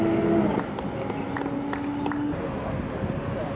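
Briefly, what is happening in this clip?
Tennis ball being struck by racquets and bouncing on a hard court during a rally: a run of sharp pops.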